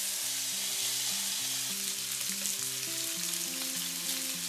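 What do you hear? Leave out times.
Slabs of pork belly sizzling in hot fat in a non-stick frying pan as they fry to golden brown, a dense hiss with scattered crackles.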